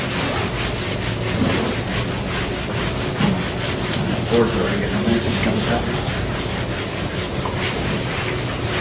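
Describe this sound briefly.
Whiteboard eraser rubbing across a whiteboard in repeated strokes, over a steady low hum.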